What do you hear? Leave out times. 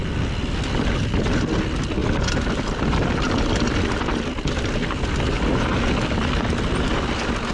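Norco Sight A2 mountain bike ridden along a dirt singletrack: a steady rush of tyre roll and wind on the camera microphone, with constant rattles and knocks from the bike over rough ground.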